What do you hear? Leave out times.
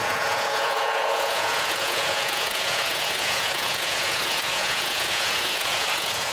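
HO-scale model GG1 electric locomotive and its train running fast on sectional track, wheels clattering over the rail joints with a steady hum beneath.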